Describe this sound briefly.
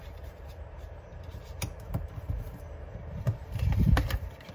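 Hands handling paper postcards against a wall while pinning them up.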